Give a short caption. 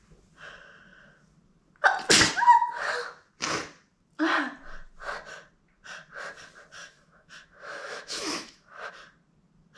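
A young woman's repeated wet sneezes, some held back with a finger pressed under her nose so they come out stifled.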